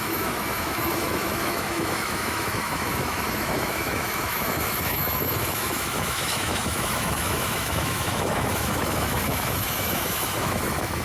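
Caterpillar hydraulic excavator's diesel engine running steadily under load as it digs and loads rock, with a couple of knocks from the bucket and rock past the middle.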